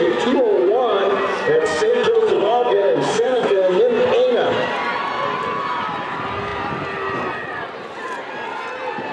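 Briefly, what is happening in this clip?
A crowd of spectators shouting and cheering on relay runners.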